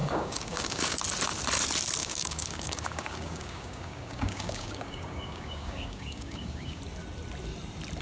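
Water splashing and trickling at the lake's edge, with a cluster of sharp splashes in the first few seconds, then quieter lapping. A short run of about eight quick high chirps sounds in the second half.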